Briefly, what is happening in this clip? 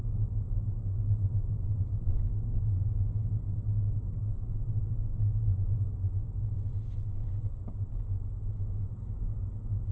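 Steady low rumble of a car's engine and tyres heard from inside the cabin while driving at low speed, with a few faint clicks.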